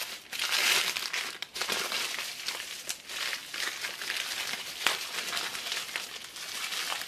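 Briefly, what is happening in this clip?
A plastic bag and bubble wrap crinkling and rustling in irregular bursts as they are pulled open and unwrapped by hand.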